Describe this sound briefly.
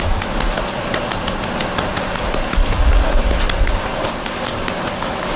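A hand stroking and patting a cat's fur, heard as many irregular light taps and clicks.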